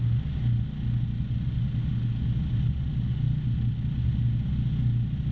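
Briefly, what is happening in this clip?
Cessna 152's four-cylinder Lycoming O-235 engine and propeller running steadily, heard from inside the cockpit.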